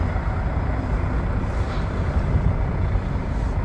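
Steady low rumble of a vehicle driving along, engine and road noise.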